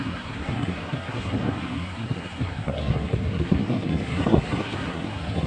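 Tata Sumo SUV driving slowly over a rough dirt road, heard from inside the cabin: steady engine and road rumble with uneven low thumps from the bumps.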